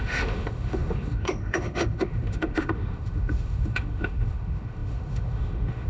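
Light metallic clicks and taps, a few with a brief high ring, as the AC compressor clutch plate is slid onto the compressor shaft and seated against the pulley. Most of the clicks come in a cluster a second or two in, with one more a little later.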